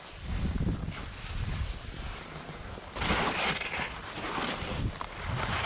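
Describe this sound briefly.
Skis scraping and carving over the snow of a mogul run, in surges of hiss with each turn, with wind buffeting the microphone.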